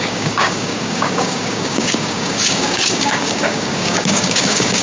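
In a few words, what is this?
ticks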